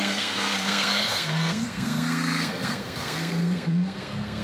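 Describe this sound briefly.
Nissan Patrol Y60's swapped-in V8 engine revving hard under load as the 4x4 churns through deep mud. The engine pitch rises and falls, with a few sudden jumps in pitch.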